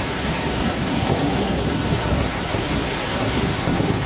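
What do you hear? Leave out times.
Rough Baltic Sea surf breaking steadily on the shore, with wind buffeting the microphone.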